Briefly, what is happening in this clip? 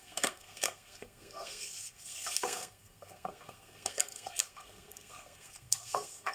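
Silicone spatula stirring thick béchamel sauce in a nonstick saucepan: irregular soft scrapes and light taps against the pan.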